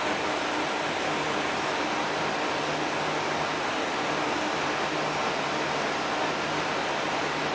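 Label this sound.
machine noise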